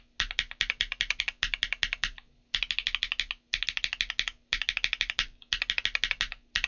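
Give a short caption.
Typing on a stock Portico68 keyboard with MMD Princess Linear 53 g switches and Cherry-profile ABS keycaps.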